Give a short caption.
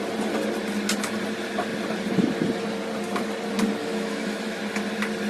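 Steady low hum of a household appliance in a small room, with occasional faint clicks and taps.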